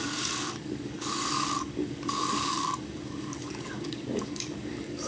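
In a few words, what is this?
drinking straw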